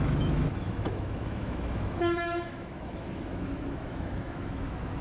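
Royal Enfield Bullet 350's J-series single-cylinder engine running with a steady low exhaust rumble, which drops in level just under a second in. About two seconds in, one short vehicle-horn toot sounds over it.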